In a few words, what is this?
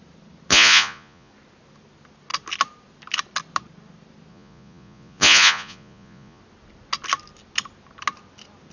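rifle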